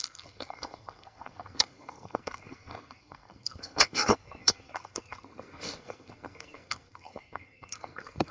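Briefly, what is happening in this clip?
Close-up chewing and crunching of mouthfuls of rice with crispy fried grasshoppers, with many short, sharp clicks and smacks.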